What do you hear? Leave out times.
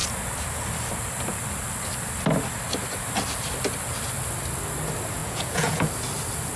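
Wooden knocks from handling the cedar smoker's door.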